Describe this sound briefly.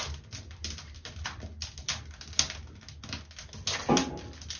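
Wood fire crackling and popping on an iron grate in an open brick hearth, with irregular sharp snaps throughout.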